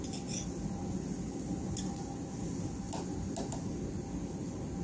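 A few light, sharp clicks of a metal spatula being tapped to shake small amounts of ground nutmeg onto weighing paper on a balance, over a faint steady room hum.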